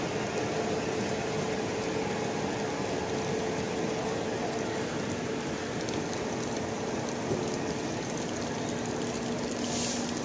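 Steady running hum of an Indian Railways luggage, brake and generator car as the train rolls slowly past, mixed with the hiss of heavy rain. A second low steady tone joins near the end.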